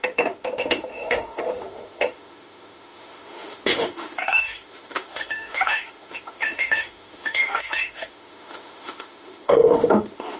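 Steel lathe parts clinking as they are handled and fitted into the tailstock: clusters of sharp metal taps with a short ring, then a duller, louder knock near the end.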